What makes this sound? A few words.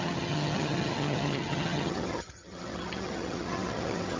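spatula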